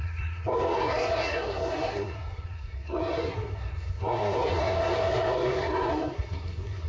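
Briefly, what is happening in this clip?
Amtrak GE P42DC diesel locomotive sounding its Nathan K5LA multi-chime horn for a grade crossing in the long-long-short-long pattern over the steady ringing of the crossing bell. The deep diesel engine rumble fades after the horn stops as the locomotives pass, leaving the quieter running of the passenger cars going away.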